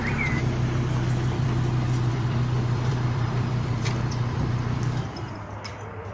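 Pickup truck engine idling with a steady low hum that stops about five seconds in.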